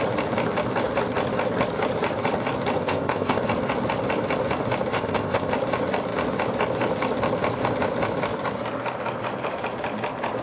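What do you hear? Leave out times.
Four-cylinder model live steam engine running steadily, its rapid even beat of strokes and clicking valve gear going on without a break.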